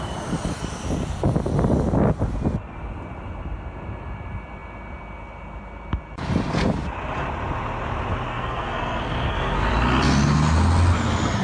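Wind blowing on the microphone in gusts over street noise, then a motor vehicle passing close, growing louder toward the end and dropping away as it goes by.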